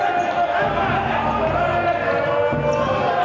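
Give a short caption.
Futsal ball being kicked and bouncing on an indoor hard court, with players' voices calling over it.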